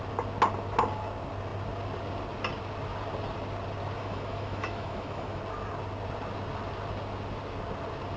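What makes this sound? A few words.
spoon and pan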